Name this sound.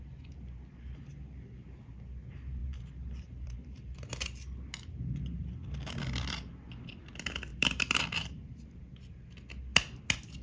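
knife scraping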